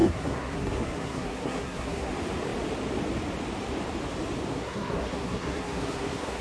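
Steady rushing noise of wind buffeting the microphone, mixed with the wash of waves, with a brief louder gust right at the start.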